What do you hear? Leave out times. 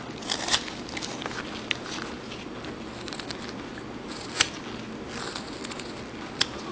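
Carving knife's point cutting and prying small chips out of a wooden carving.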